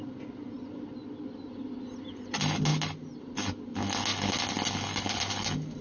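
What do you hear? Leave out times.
Electric arc welding with a small portable inverter stick welder: the arc crackles in short bursts as it is struck and broken again and again.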